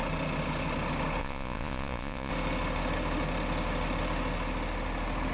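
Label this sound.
truck engine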